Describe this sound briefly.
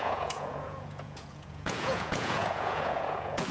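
Shotgun shots at clay targets, six loud reports in all.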